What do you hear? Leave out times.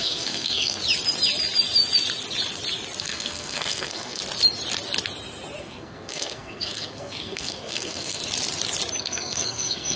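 Small birds chirping and calling at intervals, with a few short high whistled notes, over a faint steady hiss.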